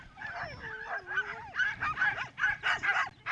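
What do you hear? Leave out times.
Several harnessed Samoyed sled dogs yipping, whining and barking, typical of a team held at a stop and impatient to run.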